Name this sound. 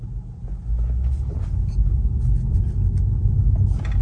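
car interior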